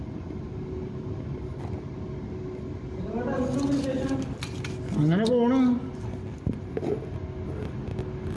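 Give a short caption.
Small clicks and rattles of wiring and connectors being handled at a steam sterilizer's heater terminals, over a steady low hum.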